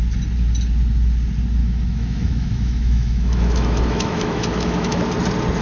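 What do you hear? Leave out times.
Boat's engines running underway, a steady low drone heard from inside the cabin, with a few light clinks of crockery and cutlery.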